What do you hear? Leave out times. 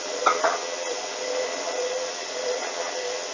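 Hoover front-loading washing machine tumbling a load of clothes in the wash.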